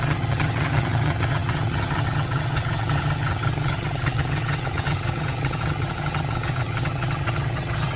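Trâu Vàng mini tiller's single-cylinder 173F diesel engine running steadily. Near the end the tiller works, its rotary tines churning through the wet mud.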